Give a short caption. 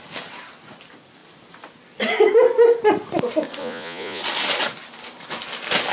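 A small dog tearing and crinkling Christmas wrapping paper off a present, in repeated scratchy bursts with short pauses.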